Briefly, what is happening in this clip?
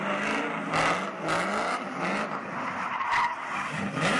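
Camaro Z28's built 383 stroker V8 revving hard while the rear tyres spin and squeal through donuts.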